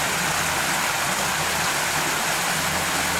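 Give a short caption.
Water cascading down a man-made natural-rock waterfall and splashing into a swimming pool: a steady, unbroken rush of falling water.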